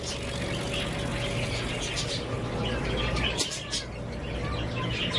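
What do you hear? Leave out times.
Budgerigars chattering: a busy run of short, high chirps and squeaks.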